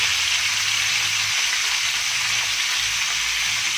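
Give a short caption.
Sliced beef tenderloin searing in hot olive oil in a frying pan: a steady sizzle as the meat browns.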